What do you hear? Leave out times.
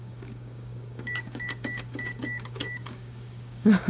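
Just Like Home toy microwave: a couple of plastic clicks.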